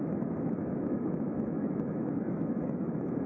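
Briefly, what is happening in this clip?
Airbus A320 on its takeoff roll, heard from inside the cabin: the two jet engines running at takeoff thrust, together with the rush of the runway under the wheels, as one steady, loud noise.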